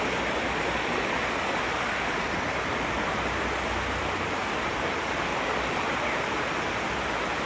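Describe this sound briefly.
Shallow water rushing and splashing steadily down the stepped rock terraces of a waterfall.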